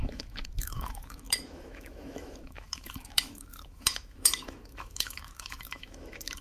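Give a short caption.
Close-miked chewing of homemade granola mixed into thick yogurt: irregular crunching and crackling.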